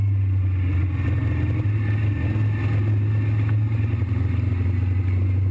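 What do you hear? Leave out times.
Motorcycle running at road speed, with loud, steady low rumble from the engine and wind on the microphone throughout.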